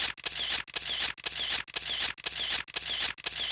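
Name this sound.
soundtrack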